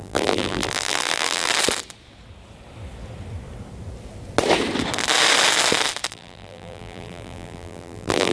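Shots from a 12-shot aerial firework cake: three times, about four seconds apart, a sharp bang followed by about a second and a half of dense crackling.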